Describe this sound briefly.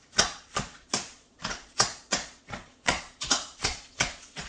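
Kitchen knife chopping food.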